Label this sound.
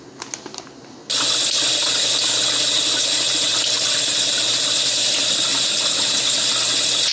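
tap water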